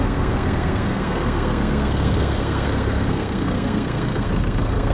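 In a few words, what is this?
tractor engine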